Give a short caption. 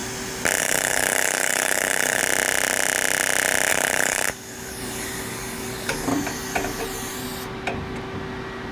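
TIG welding arc on aluminum buzzing loudly while filler rod is fed in to build up a hole in the bar.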